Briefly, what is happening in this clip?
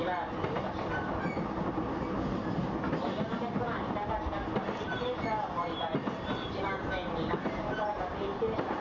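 Interior sound of the JR East E233-series motor car MOHA E233-9 running on rails, with a dense rolling rumble and wheel clicks.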